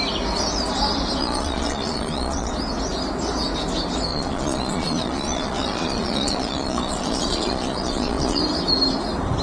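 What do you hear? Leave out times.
Small garden songbirds chirping and twittering continuously over a steady low background noise with a faint hum.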